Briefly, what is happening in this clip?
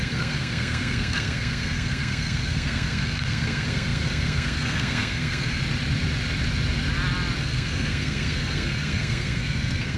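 Motorcycle engines idling together in a low, steady rumble, the nearest being the bike the camera rides on, with other motorcycles running all around.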